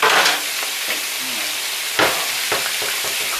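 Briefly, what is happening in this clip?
Meatballs sizzling in a frying pan, a steady hiss.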